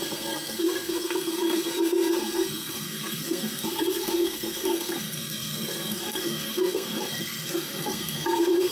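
Tap water running into a bathroom sink, with uneven splashing as the face is rinsed between shaving passes.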